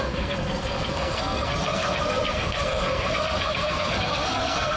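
Electric motor and gear drivetrain of a 1/10-scale RC crawler (Vaterra K5 Hilux) whining as it climbs at low speed, the pitch wavering up and down with the throttle. About halfway through there is a quick run of ticks.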